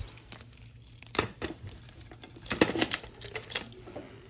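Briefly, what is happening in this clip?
Keys jangling and a key working the lock of a metal post office box, with a few sharp metallic clicks and rattles.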